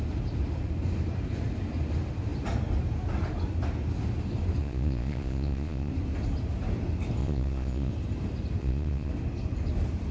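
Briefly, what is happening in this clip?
Loaded container flat wagons of a freight train rolling steadily past, a continuous low rumble with occasional short clicks.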